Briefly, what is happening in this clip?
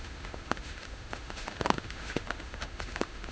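Rain pattering on an umbrella held overhead: a steady patter with scattered louder single drops tapping at irregular intervals.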